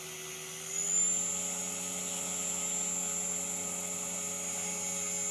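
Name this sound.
RC helicopter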